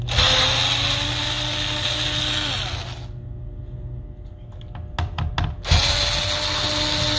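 Electric screwdriver running in two bursts of about three seconds each, backing screws out of the keyboard deck of an HP 15 laptop. A few sharp clicks come between the bursts, and the motor's pitch drops as the first burst ends.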